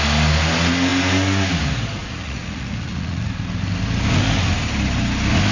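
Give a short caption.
BMW R 1250 GS's 1254 cc boxer twin running.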